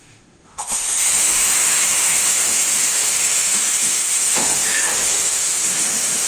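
Cooked white beans poured into hot oil in a skillet, the start of frying them for refried beans. The loud, steady sizzle starts suddenly about half a second in and keeps up.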